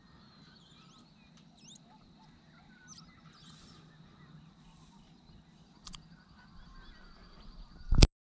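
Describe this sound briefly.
Many birds chirping and whistling at once, faint, over a steady low hum.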